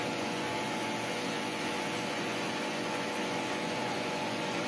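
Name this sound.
pressure washer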